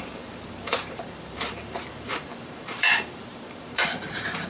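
A few faint clicks while eating, then two sharp clinks about a second apart near the end: a metal fork striking a ceramic plate.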